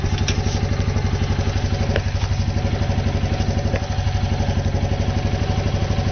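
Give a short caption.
Kawasaki Prairie 300 ATV's single-cylinder four-stroke engine idling steadily.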